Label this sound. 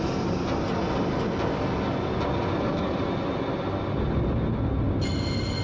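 traffic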